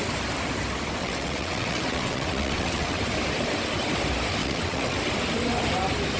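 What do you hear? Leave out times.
A windstorm with rain: a steady rushing of wind and rain, with gusts buffeting the microphone as a low rumble.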